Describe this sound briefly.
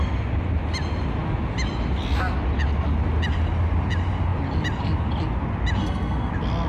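Waterbirds calling on a lake.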